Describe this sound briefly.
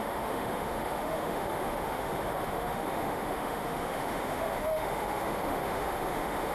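A waterfall and mountain stream rushing over rocks.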